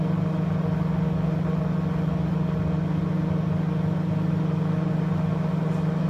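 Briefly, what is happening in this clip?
Steady loud hum of a 10,000-volt fractal burning (Lichtenberg) machine's high-voltage transformer while the current arcs across walnut, sizzling as it burns branching paths into the wood.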